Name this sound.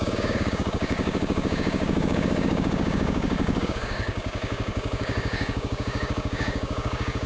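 motorcycle engine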